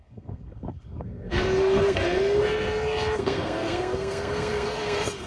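Turbocharged Toyota 1JZ straight-six in a BMW E30 held at high revs through a drift. The engine note wavers up and down with the throttle over tyre noise, and it comes in suddenly about a second in, after low, quiet noise.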